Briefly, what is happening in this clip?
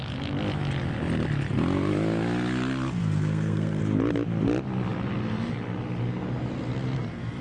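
Off-road racing engines revving hard, their pitch climbing and dropping over and over through the gears, with several engines overlapping.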